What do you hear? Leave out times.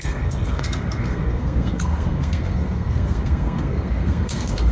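Amazon parrots cracking and shelling pistachios with their beaks: scattered sharp clicks and cracks.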